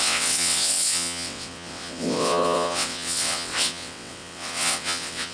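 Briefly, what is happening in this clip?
Wax paper crinkling and tearing as it is peeled off tacky acrylic paint on journal pages, the paint sticking to the paper and pulling away.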